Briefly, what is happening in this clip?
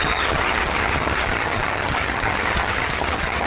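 Audience applauding.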